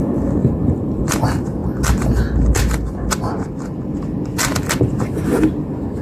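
MoYu magnetic 3×3 speed cube being turned by hand, its plastic layers giving sharp clicks as the magnets snap each turn into place. The clicks come singly at first, then in a quick run of three a little past the middle.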